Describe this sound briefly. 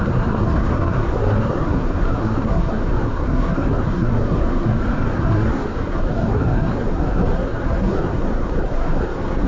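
Honda Rebel 1100's parallel-twin engine running as the motorcycle rides along, its pitch rising and falling with the throttle, over road and wind rush.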